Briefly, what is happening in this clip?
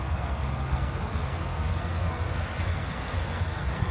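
Steady low idle of a 2004 Mercedes-Benz ML350's 3.7-litre V6 engine.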